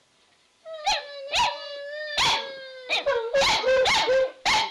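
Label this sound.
dog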